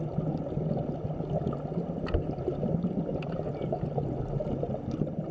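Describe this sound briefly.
Steady, muffled rush of river current heard underwater through a submerged camera, with a few faint clicks scattered through it.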